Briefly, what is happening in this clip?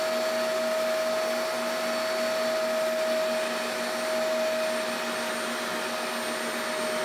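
Revair reverse-air blow dryer running on high suction: a steady motor whine over the rush of air drawn into the nozzle as a section of hair is held inside it, with the level dipping slightly a couple of times.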